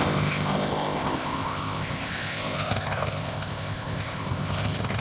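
A motor vehicle's engine runs steadily, with a low hum.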